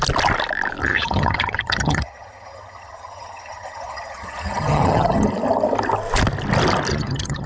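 Mountain stream water rushing and splashing, loud at first, cutting sharply to a quieter flow about two seconds in, then swelling loud again, with a single sharp knock near the end.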